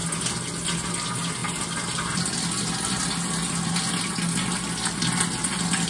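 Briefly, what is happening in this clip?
Kitchen sink faucet running as raw pork chops are rinsed under it, the water splashing over hands and meat into the sink.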